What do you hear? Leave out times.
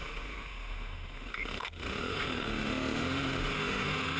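2009 BMW G450X single-cylinder four-stroke engine riding off-road, its revs rising and falling over and over as the throttle opens and closes.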